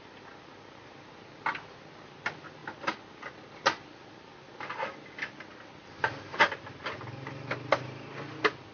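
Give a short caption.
Plastic cover panels of an HP LaserJet P1102 laser printer being fitted and snapped into place by hand: a dozen or so irregular sharp clicks and knocks of plastic on plastic, with some scraping and rubbing between them.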